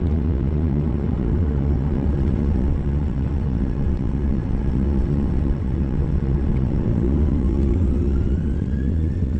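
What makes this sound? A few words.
jet airliner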